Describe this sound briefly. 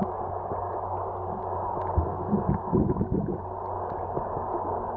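Muffled underwater ambience picked up through a waterproof compact camera's sealed body: a steady low rush of water.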